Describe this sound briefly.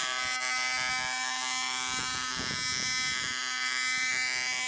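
Small engine of an Air Skipper T2 radio-controlled helicopter running unmuffled after its muffler has fallen off, a steady buzzing whine that holds one pitch, mixed with the rotor.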